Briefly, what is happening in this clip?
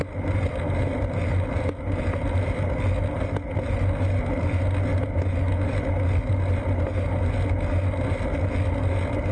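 Loud, steady rumble of a bicycle rolling on asphalt, picked up through a seat-post-mounted GoPro in its housing: road vibration mixed with wind noise.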